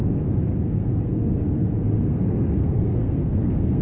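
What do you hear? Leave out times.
Cabin noise of an Airbus A320 on its landing roll with the spoilers up: a loud, steady rumble of engines, airflow and wheels on the runway.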